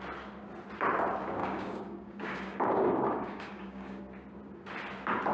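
Three loud, sudden thuds, about a second and a half to two seconds apart, each dying away over about a second, over a steady low hum.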